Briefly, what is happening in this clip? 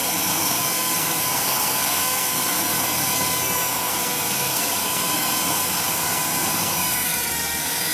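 Tracked stump grinder running hard, its engine and spinning cutter wheel giving a steady whine over a grinding rumble.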